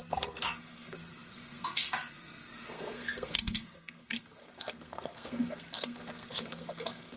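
Shredder motor humming steadily while its cutter blades knock and scrape against a pair of large rubber-armoured binoculars that bounce on top without being caught, with a heavier knock a little past halfway.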